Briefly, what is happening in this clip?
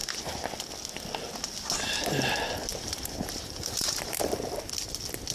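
Dry dead twigs snapping and a small kindling fire crackling, heard as irregular sharp cracks and snaps.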